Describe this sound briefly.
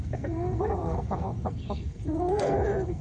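Hens clucking: a series of short, pitched, drawn-out calls.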